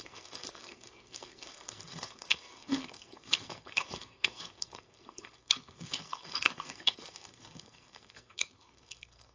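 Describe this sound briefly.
A person chewing and crunching food close to the microphone, with irregular crackling and some crinkling of the paper wrapper under gloved hands.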